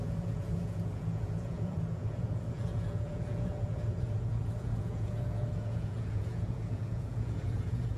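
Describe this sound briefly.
Bombardier Innovia APM 100 rubber-tyred people mover running along its guideway, heard from inside the carriage. A steady low drone comes from the tyres and running gear.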